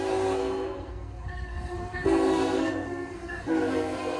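GE ET44AC diesel locomotive sounding its multi-tone air horn for the grade crossing as it passes close. One blast ends about a second in, another comes a little after two seconds, and a shorter one comes near the end, over the low running of the engine and train.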